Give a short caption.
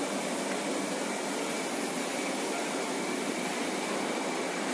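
Steady machinery noise from an automatic plywood veneer assembly line: conveyor and cutter motors running.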